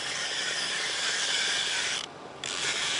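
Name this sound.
fishing reel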